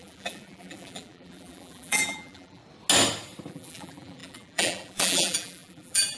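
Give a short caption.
Hammer blows on a steel drift set inside a Volkswagen Gol rear brake drum hub, driving out the old tapered roller bearing's outer race: about six sharp metallic strikes with a short ring after each.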